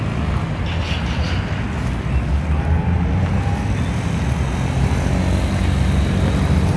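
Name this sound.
road traffic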